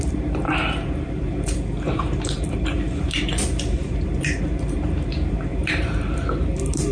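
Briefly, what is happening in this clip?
Boiled crawfish being peeled by hand and eaten close to the microphone: shells cracking and crackling, wet squishing and chewing, in short irregular bursts with a few sharper cracks.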